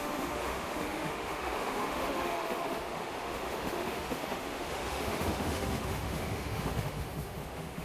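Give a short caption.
CPTM Série 2000 electric multiple-unit train running past on the rails: a continuous rumble of wheels on track.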